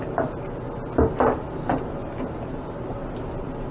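Wooden spoon knocking against a stainless steel frying pan while stirring tomato sauce: four sharp knocks with a short metallic ring, two of them in quick succession a little over a second in, the loudest.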